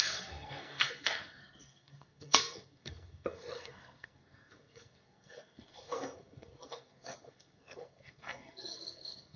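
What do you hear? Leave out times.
A rolling pin rolled back and forth over a slab of halwa on a ghee-greased banner sheet, giving irregular rubbing and soft knocks.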